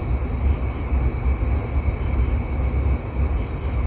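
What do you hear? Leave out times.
Crickets chirring in a steady high chorus over a low background rumble.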